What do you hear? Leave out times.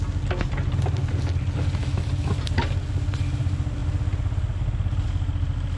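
Compact excavator's diesel engine running steadily under hydraulic load, with scattered clanks and scrapes as the bucket digs into and dumps soil.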